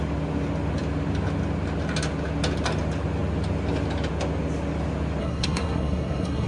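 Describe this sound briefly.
Ratchet wrench clicking as nuts are run down on a steel plate.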